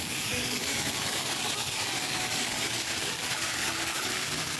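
Battered croaker fish deep-frying in a pot of hot oil: a steady sizzling and bubbling.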